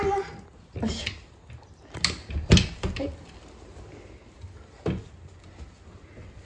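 A short cry falling in pitch at the start, then a handful of sharp knocks and rattles from a wooden baby gate being handled, the loudest about three seconds in.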